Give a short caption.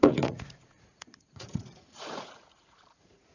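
Water splashing and sloshing with knocks and clatter against the boat as a hooked barramundi is hand-lined in and scooped up in a landing net. The sounds are irregular.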